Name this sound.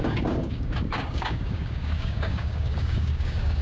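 rumble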